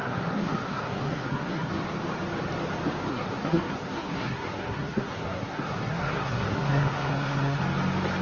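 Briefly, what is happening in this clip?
Diesel engine of a river motor cruiser running at low speed as the boat passes close by, a steady low hum.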